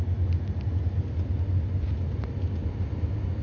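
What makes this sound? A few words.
car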